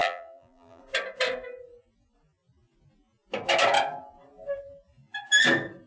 Sound effects > Other mechanisms, engines, machines
Metallic Squeeks
a series of metallic scrapes
squeak, metallic, scrape